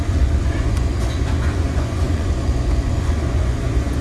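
Steady low mechanical hum and rumble, even in level throughout.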